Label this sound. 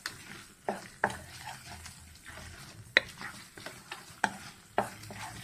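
stirring pan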